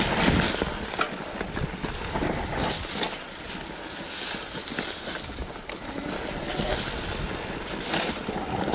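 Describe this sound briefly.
Wind buffeting the microphone of a mountain bike on a rough dirt singletrack.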